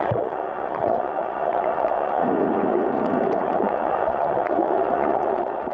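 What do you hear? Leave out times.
Steady underwater noise picked up by a camera in the water, with faint scattered clicks.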